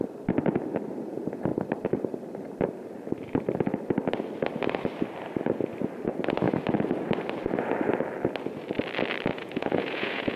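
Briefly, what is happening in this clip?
Many fireworks and firecrackers going off at once.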